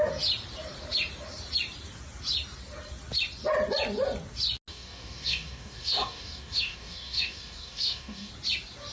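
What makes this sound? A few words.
bird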